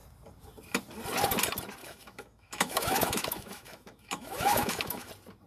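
Briggs & Stratton mower engine being pull-started by its recoil rope three times, each pull about a second long, beginning with a click, and a fourth pull starting at the end. The engine turns over but never fires: a no-start that the owner traces to bad gas in the tank.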